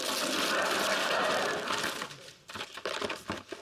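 Wrapping paper tearing and crinkling as a gift is unwrapped, loud and continuous for about two seconds, then broken into scattered crackles and clicks of paper and cardboard as the box is opened.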